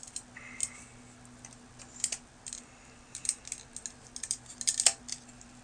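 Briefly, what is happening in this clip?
Small plastic model airliner and its parts being handled: irregular clicks, taps and rustles, over a steady low hum.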